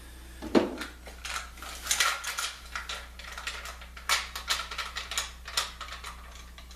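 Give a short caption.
Bar clamps being slid along their steel bars and tightened onto a laminated plywood ring: irregular metallic clacks, rattles and knocks in short clusters with pauses between them.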